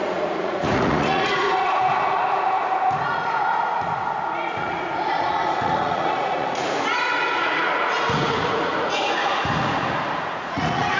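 Children shouting and cheering in a gym hall, with a few thuds of a basketball bouncing and hitting the backboard.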